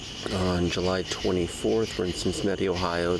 Soundscapes > Urban
AMBSubn-Summer Hot Summer Night in Backyard, cicadas, crickets, midnight QCF Cincinnati Ohio Sony D100
Hot Summer Evening in neighborhood park, Cincinnati, OH.
ambience, field-recording, park